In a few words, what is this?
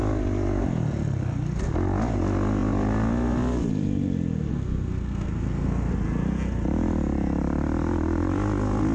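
dirt bike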